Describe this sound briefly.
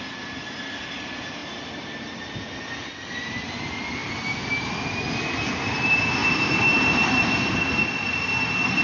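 Cessna 750 Citation X+ business jet's twin Rolls-Royce AE3007 turbofans spooling up to takeoff power on the takeoff roll.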